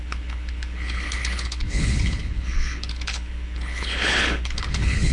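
Computer keyboard being typed on: scattered, irregular key clicks as a login command and password are entered, with a soft hiss about two seconds in and again, slightly louder, about four seconds in.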